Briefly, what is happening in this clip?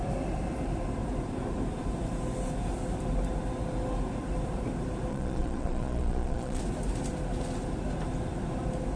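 Dubai Metro Red Line train running at speed, heard from inside the carriage: a steady rumble with a constant hum, and a few brief higher hisses.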